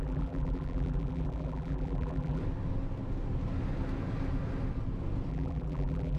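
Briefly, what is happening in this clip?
Dump truck's engine running at a steady pace while driving, with road noise: an unbroken drone with a steady hum.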